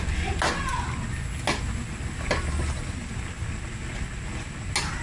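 A metal ladle clinking against a stainless steel cooking pot while stirring, four sharp knocks over a low steady rumble.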